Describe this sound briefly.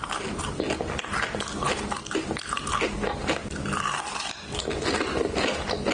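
Close-miked biting and chewing of crunchy frozen basil-seed ice, a dense, irregular run of crunches and clicks.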